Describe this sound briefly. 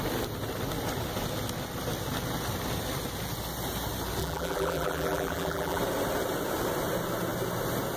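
Automatic tunnel car wash heard from inside the car: water spray hitting the windshield and body over the running wash machinery.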